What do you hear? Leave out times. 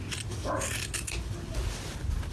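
Scissors snipping through layered cotton fabric and batting: a run of short, irregular cuts trimming down a seam allowance to reduce bulk.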